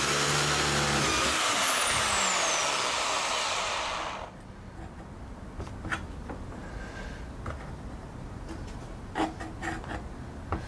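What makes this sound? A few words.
electric drill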